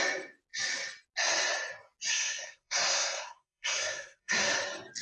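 A man breathing hard after an intense cardio workout, catching his breath: deep in-and-out breaths, about one every second and a half, each outward breath stronger than the inward one.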